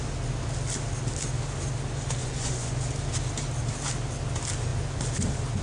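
A sponge dabbing wet lightweight setting-type joint compound onto a drywall ceiling to raise a knockdown texture: irregular soft wet taps and clicks over a steady low hum, with a louder knock about three-quarters of the way in.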